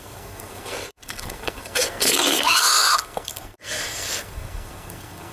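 Close-miked eating sounds: a person chewing and biting into goat meat curry and satay, with mouth noises. It comes in short pieces broken by abrupt silent cuts, and the loudest is a noisy burst about two seconds in.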